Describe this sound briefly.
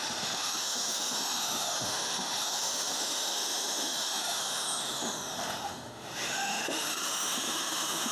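Electric drill with a paddle mixer churning stucco in a bucket: a loud, steady motor whine whose pitch sags and recovers as the paddle loads up in the thick mix.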